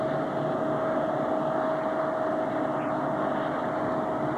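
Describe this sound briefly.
Several diesel locomotives at the head of a BNSF coal train, running with a steady drone.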